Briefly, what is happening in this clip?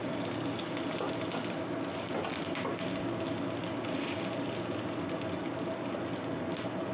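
Onion wedges frying in hot mustard oil: a steady sizzle with scattered pops and crackles, stirred now and then with a wooden spatula. A faint steady hum runs beneath.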